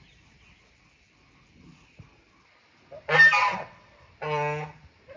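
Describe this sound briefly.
Domestic geese honking in a run of repeated loud calls.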